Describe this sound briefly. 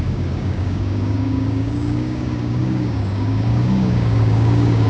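Lamborghini Aventador SVJ's V12 engine idling in slow city traffic.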